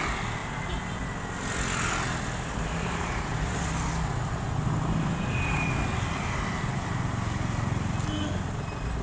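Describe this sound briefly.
Street traffic: trucks and buses running and creeping forward in a slow line, a steady engine noise throughout.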